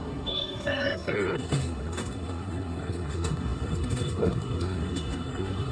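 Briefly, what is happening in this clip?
Street traffic noise, with vehicle engines running in a steady low rumble.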